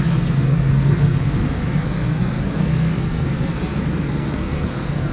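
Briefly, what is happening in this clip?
Crickets chirping in a steady, evenly repeating pulse, over a low steady hum.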